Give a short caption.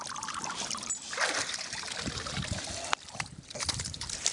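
Water splashing and dripping as a wet dog scrambles out of a river onto a stone edge, with a few low thumps.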